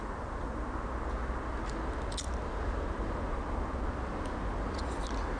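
Steady low outdoor rumble, with a few light sharp clicks and one sharper click a little over two seconds in, as fire-lighter blocks are placed and lit in the mouth of an aircrete rocket stove.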